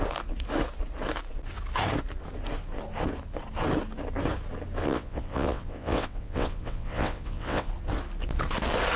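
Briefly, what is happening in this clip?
Close-up chewing of frozen ice: rapid, crackly crunching as the ice breaks up between the teeth.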